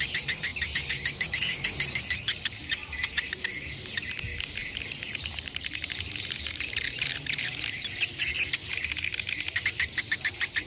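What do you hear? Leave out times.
Swiftlet 'mother and chick' lure call, as played through tweeters at a swiftlet house: a continuous rapid run of high clicking ticks mixed with shrill twittering chirps.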